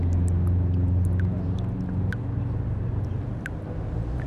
Victoria st
Rock sculpture at the bottom of Albert Park
Auckland, New Zealand, 1 October 2010